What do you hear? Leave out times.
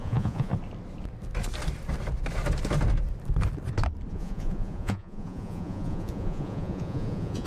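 Clatter and knocks of a plastic folding table with a metal frame and camping gear being handled.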